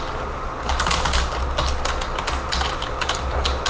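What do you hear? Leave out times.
Typing on a computer keyboard close to the microphone: irregular key clicks in bursts, with low thumps carried through the desk.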